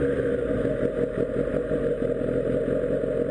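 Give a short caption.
Kawasaki Ninja ZX-10R SE's inline-four engine running while riding.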